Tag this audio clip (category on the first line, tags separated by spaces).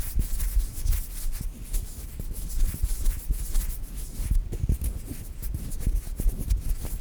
Sound effects > Human sounds and actions
field-recording hand human shaking movement fingers sliding